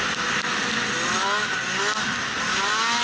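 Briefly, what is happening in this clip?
Polaris RMK Khaos 850 snowmobile's two-stroke engine revving as it runs through deep powder, its pitch rising and falling several times.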